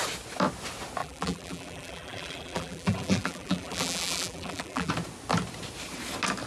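Fabric apron and straps being handled on a cutting table: cloth swishing as the straps are pulled through the casings to even them out, with several light taps and knocks scattered throughout.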